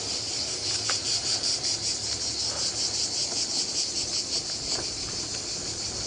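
A dense chorus of insects chirring steadily: a high, rapidly pulsing drone, with a few faint ticks beneath it.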